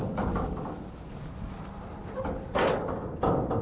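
Rusty corrugated-metal door of a trash container being pushed shut and its bar latch worked: a metal knock at the start and two more clanks near the end.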